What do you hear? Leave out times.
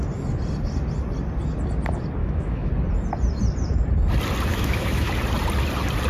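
Steady rush of flowing water over a low rumble.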